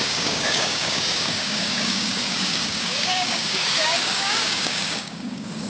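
Cut Christmas tree dragged across wet grass and fallen leaves, its branches giving a steady rustling, scraping hiss that stops about five seconds in.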